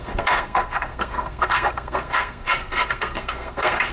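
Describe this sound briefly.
Hands handling the plastic rear fender of a 1983 BMW R100RS and its bolt hardware: irregular rubbing and scuffing on the plastic, with small taps and clicks.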